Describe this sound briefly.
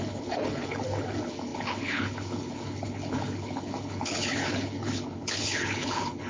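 Liquid poured from a pan into a steel kadai of simmering rice and vegetables.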